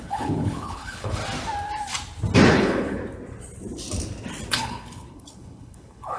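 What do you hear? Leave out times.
Thuds and knocks echoing in a large hard-floored room.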